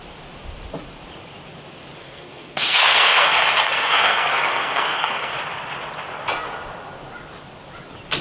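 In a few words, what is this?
rifle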